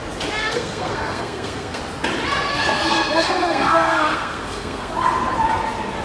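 Indistinct people's voices chattering, growing louder about one and a half seconds in, with a higher drawn-out voice near the end.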